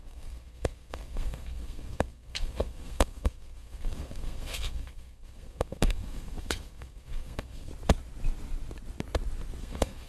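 Sommelier knife's serrated foil blade scraping and clicking against a wine bottle's metal foil capsule as the foil is cut and peeled off. The sound is irregular sharp clicks with a brief rasping scrape about halfway through.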